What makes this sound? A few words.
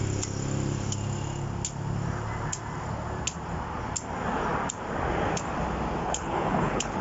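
machete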